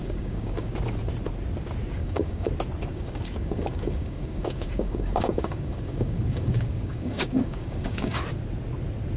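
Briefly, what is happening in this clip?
Hands handling and opening a small cardboard box: scattered knocks, taps and scrapes of cardboard.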